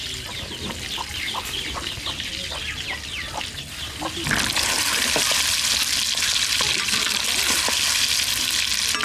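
Peeled boiled eggs frying in hot oil in an iron karahi: a softer sizzle at first, then a loud, steady sizzle from about four seconds in as more eggs go into the oil.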